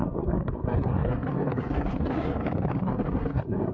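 Wind buffeting the camera microphone on an exposed ridge: a loud, rough, fluttering rush, heaviest in the low end.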